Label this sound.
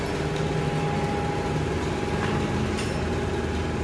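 workshop machinery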